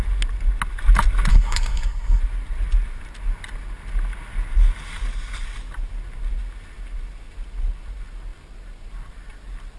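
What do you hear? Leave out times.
Mountain bike riding down a dirt forest trail, heard from a helmet-mounted camera: wind rumbling on the microphone, tyres rolling over dirt, and the bike rattling, with sharp knocks over bumps.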